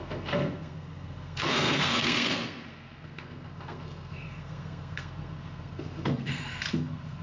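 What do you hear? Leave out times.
Hands-on work under a semi-truck: scattered metal knocks and clanks over a steady low engine hum.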